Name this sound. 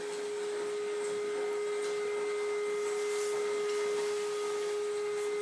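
tone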